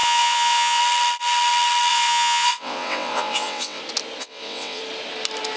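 Metal lathe running while a center drill in the tailstock chuck cuts into the end of a steel workpiece, with a steady high whine. About two seconds in this gives way to a quieter stretch of sharp clinks as steel drill bits are handled in a metal drill index box.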